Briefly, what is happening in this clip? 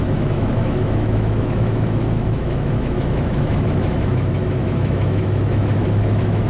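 M62 diesel locomotive heard from its cab, its engine running steadily while hauling a loaded tank train, with wheel and rail noise throughout.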